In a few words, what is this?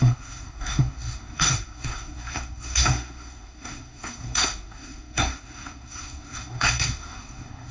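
spoon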